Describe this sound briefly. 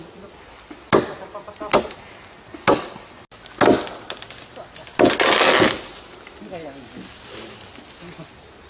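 Hand blade chopping into wood.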